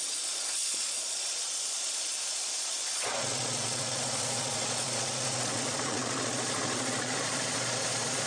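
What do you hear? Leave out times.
Vertical milling machine running. After a steady hiss.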